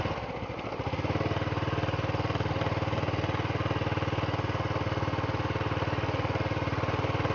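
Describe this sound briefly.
Motorcycle engine running steadily while riding.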